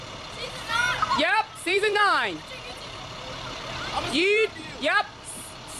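Children shouting long calls from the open windows of a passing school bus, each rising and falling in pitch: one fading just at the start, then about one and a half seconds in and again about four and a half seconds in. The bus's engine runs low underneath.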